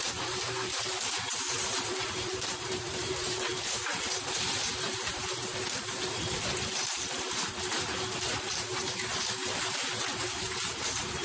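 Sharp, irregular slaps and knocks, several a second, of pole-caught tuna landing and thrashing on the boat's deck, over rushing water and a steady low hum.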